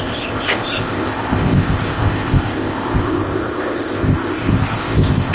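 Steady outdoor background hiss with a brief, wavering high chirp near the start and two sharp clicks, one about half a second in and one near the end.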